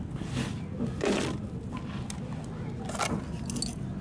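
Loose, dry clay soil crumbling and falling as it is scooped by hand and with a plastic cup, heard as a series of short rustling, crunchy bursts; the loudest comes a little over a second in.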